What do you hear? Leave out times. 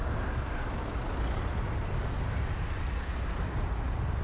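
Tractors and other vehicles driving past in a procession, a steady engine rumble throughout.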